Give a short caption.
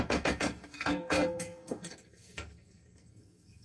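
A spoon knocking and scraping against a metal pot while stirring paneer curry. It makes a quick run of clacks.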